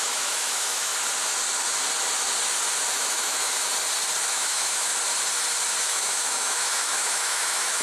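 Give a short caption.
Plasma cutter cutting through steel sheet: the steady hiss of the arc and air jet, at about 30 amps.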